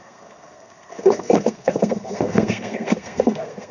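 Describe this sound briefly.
Plastic interior trim being worked with hand tools: irregular clicks, taps and short scraping, rattling spells as a screwdriver pries open the covers of a Mercedes W212 E-Class roof grab handle and a bit driver unscrews its fasteners, with a few sharp snaps among them.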